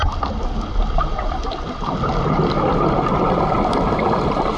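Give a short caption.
Underwater sound of scuba breathing through a regulator.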